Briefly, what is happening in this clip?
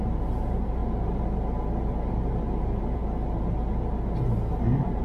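A car being driven, with a steady rumble of engine and road noise.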